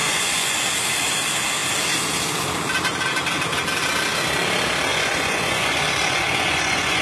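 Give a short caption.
Hydraulic rock drill on a Hyundai 330 excavator boring into stone, with the machine's engine running.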